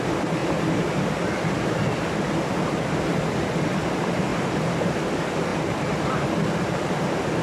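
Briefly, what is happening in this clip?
Small waterfall cascade pouring over boulders in a rocky jungle stream: a steady, unbroken rush of white water.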